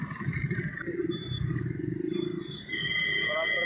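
A man's voice talking indistinctly, joined about three seconds in by a steady high-pitched tone that holds to the end.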